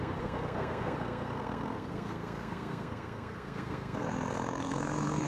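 Motorcycle engine running steadily while riding, with wind noise on the bike-mounted camera's microphone; the engine note shifts about four seconds in.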